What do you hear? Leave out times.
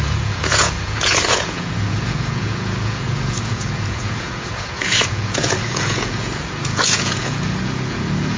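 Red plastic scoop digging and stirring through a gritty potting mix of leaf-mould soil and small pumice grit in a plastic bowl: a steady crunching rustle, with about half a dozen sharper scrapes of the scoop.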